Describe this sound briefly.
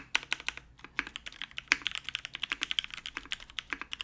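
Typing on a Matrix 8XV 2.0 mechanical keyboard with lubed Milky-top Tealios linear switches in a top-mounted aluminium plate, DCS keycaps, no dampening foam.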